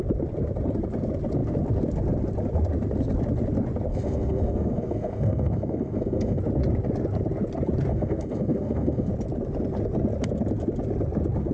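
Wind buffeting the camera microphone on an open boat: a loud, steady, uneven low rumble, with a few faint clicks over it.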